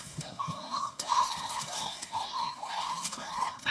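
Several German shepherd puppies whining and squeaking at once, a steady stream of short, high-pitched, overlapping calls that rise and fall.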